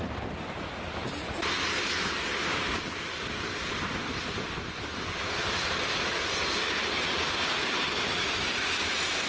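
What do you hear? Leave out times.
Boeing 737 jet airliner on final approach, passing low to land.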